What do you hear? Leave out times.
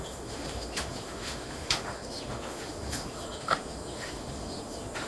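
Outdoor ambience of scattered short bird chirps and calls over a steady, high insect hum.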